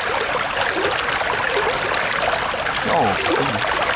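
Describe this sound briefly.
Shallow stream running over rocks: a steady rush and ripple of water.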